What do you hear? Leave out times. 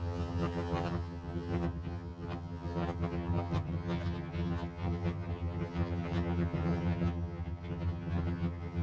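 1974 Mercury 402 40 hp two-stroke twin outboard running steadily as the wooden runabout cruises, with wind buffeting the microphone.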